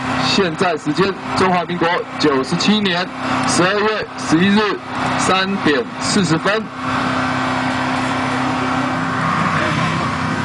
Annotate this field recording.
Police are working with protesting students confrontation, Sony ECM-MS907, Sony Hi-MD MZ-RH1